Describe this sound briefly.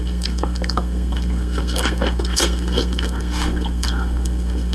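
Close-up mouth sounds of a person biting and chewing chicken wings, with irregular sharp crunchy clicks throughout, over a steady low hum.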